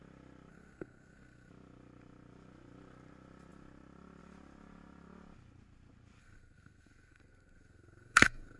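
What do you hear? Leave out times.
Quad bike engine running under changing throttle.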